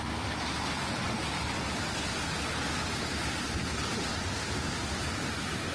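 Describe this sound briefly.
City street traffic on wet roads: a steady hiss of car tyres on wet pavement and passing cars.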